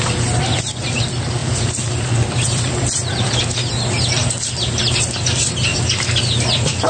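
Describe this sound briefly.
Steel cleaver chopping pork intestines on a wooden stump chopping block.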